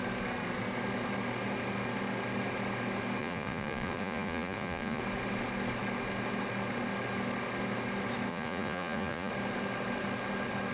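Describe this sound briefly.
Radio-controlled model boat's electric motor and drive running steadily, heard from a camera on the boat's deck: a constant mechanical whine made of several steady tones, with no change in throttle.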